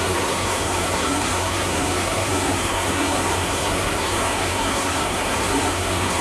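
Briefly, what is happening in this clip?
Vapor blasting gun with a 3D-printed plastic nozzle spraying a wet abrasive slurry with compressed air onto a part: a steady, loud hiss over a steady machine hum.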